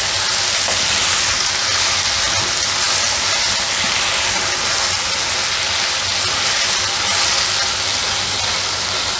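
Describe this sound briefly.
Sliced ridge gourd sizzling in hot oil in a nonstick pan as it is stirred with a silicone spatula: a steady frying hiss.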